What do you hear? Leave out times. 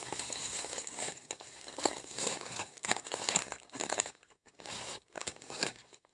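Plastic packaging crinkling by hand: a black plastic courier bag and bubble wrap rustle and crackle with many sharp clicks.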